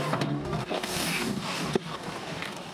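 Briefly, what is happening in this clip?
Long steel ladle stirring quail pieces in thick masala in a large metal cooking pot: wet squelching and sizzling, with the ladle knocking and scraping against the pot.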